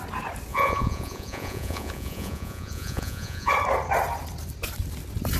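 Wet sand being squeezed and crumbled by hand in a plastic tray, a soft gritty mush over a low steady rumble. A dog barks in the background, about half a second in and again around three and a half seconds in.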